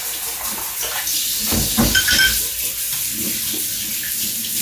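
Kitchen sink tap running a steady stream of cold water while dishes are washed, with a couple of dish clinks about two seconds in.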